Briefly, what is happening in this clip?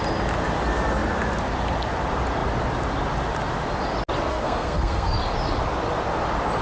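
Outdoor rural ambience.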